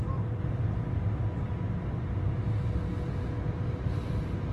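Steady low rumble of a high-speed train heard from inside the passenger cabin, with a faint steady hum on top.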